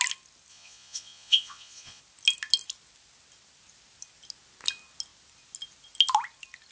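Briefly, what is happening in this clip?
Close-miked ASMR wet sounds: scattered short clicks, smacks and squishes, coming in small clusters with quiet gaps between them.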